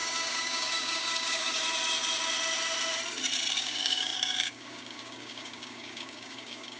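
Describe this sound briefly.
A few short strokes of a bandsaw blade rubbing against a carborundum stone, deburring the freshly sharpened teeth.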